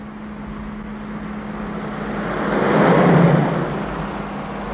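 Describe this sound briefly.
A car passing by at speed.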